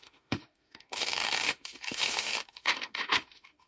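A deck of tarot cards shuffled by hand: two rushes of riffling cards in the middle, with a few sharp clicks before and after.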